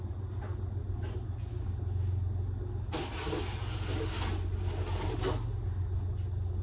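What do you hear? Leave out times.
A steady low hum.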